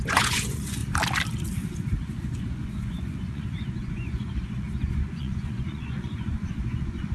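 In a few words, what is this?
water splash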